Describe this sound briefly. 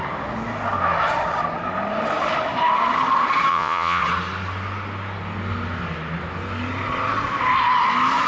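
BMW E36 being drifted: the engine revs rise and fall again and again while the rear tyres squeal and skid.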